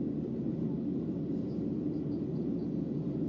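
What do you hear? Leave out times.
Cabin noise inside a Boeing 737-700 climbing out: the steady, deep rush of its CFM56-7B turbofans and the airflow over the fuselage at climb power, with a faint high whine above it.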